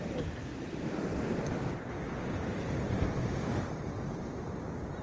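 Steady wash of sea surf on a sandy beach, with wind rumbling on the microphone.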